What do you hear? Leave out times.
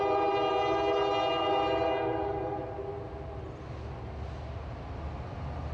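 EMD GP60 diesel locomotive's air horn blowing a series of long chord blasts.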